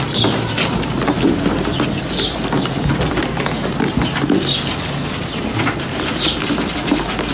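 Sheep eating at a metal feed trough, with faint scattered crunching and knocks. A bird calls four times in short, falling high chirps, about two seconds apart.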